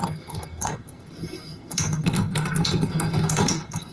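Water being poured out of a small glass jar into a stainless steel sink, heard as faint, irregular clicks and light splashes.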